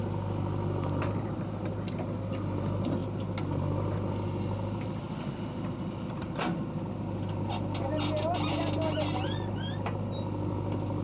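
JCB backhoe loader's diesel engine running steadily while the rear bucket digs and lifts wet mud, with a few sharp knocks, the loudest about six and a half seconds in. A few short rising chirps come around eight and a half seconds in.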